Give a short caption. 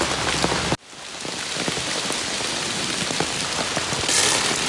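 Steady rain falling on a canvas tarp overhead and the woods around it, with many separate drop ticks.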